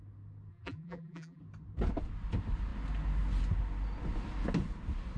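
Small sharp clicks, then, about two seconds in, a loud low rumble with a few knocks as a person climbs into the driver's seat of a Mercedes-Benz SLK roadster.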